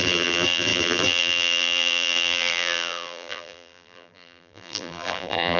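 Handheld electric mixer running steadily, its beaters whipping Cool Whip and milk in a metal bowl; a little over two seconds in it is switched off and the motor whine falls in pitch as it winds down. A few light knocks follow, with a sharp click near the end.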